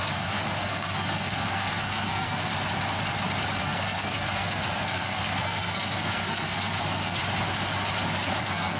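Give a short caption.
Rice combine harvester's diesel engine running steadily under load as it cuts and threshes rice, growing slowly louder.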